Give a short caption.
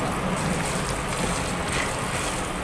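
Wooden spatula stirring thick, sticky biko rice in a nonstick pan over a steady low hiss.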